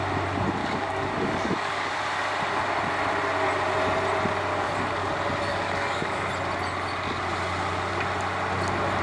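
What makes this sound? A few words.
diesel engine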